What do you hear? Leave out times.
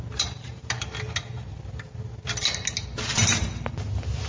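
Pliers scraping and clicking on the metal nut of a braided hose as it is tightened onto a chrome angle valve.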